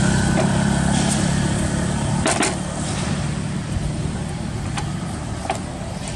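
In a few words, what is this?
motorcycle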